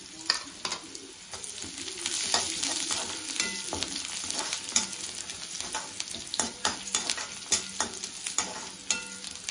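Sliced onions and green chillies sizzling in hot oil in a kadai, while a perforated steel spatula stirs them and repeatedly scrapes and clicks against the pan.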